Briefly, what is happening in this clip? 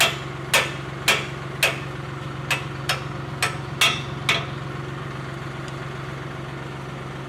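John Deere 5075E tractor's three-cylinder diesel idling steadily.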